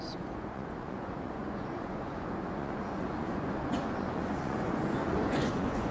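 Steady background noise of a mosque hall picked up by the unattended pulpit microphones, slowly growing louder, with a faint murmur of voices and a few faint clicks.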